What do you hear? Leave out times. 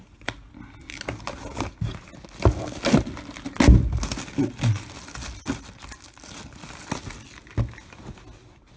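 Plastic shrink-wrap being torn and crinkled off a cardboard trading-card hobby box, with irregular crackling and rustling as the box is handled and turned.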